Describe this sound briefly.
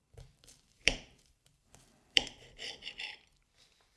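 Cutlery clicking sharply against a plate a few times, with scraping and crunching as a cheesecake's firm cookie-crumb base is cut and eaten.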